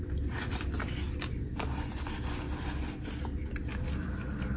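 Paper banknotes being handled and shuffled: soft rustling and a few faint paper flicks over a steady low background hum.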